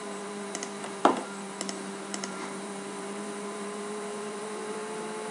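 Low steady electrical hum, with a faint tone slowly rising in pitch, under a few faint computer mouse clicks and one louder short thump about a second in.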